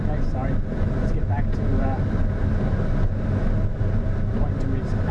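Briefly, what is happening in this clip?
Steady drone inside an ASK 21 glider's cockpit on aerotow: airflow rushing over the canopy, with the tow plane's engine running ahead.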